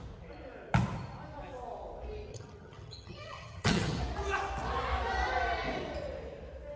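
A volleyball being struck during a rally in a reverberant gym: a sharp hit just after the start, a louder one at just over a second, and another about three and a half seconds in as the ball is spiked at the net. Players shout and call out, mostly after the spike.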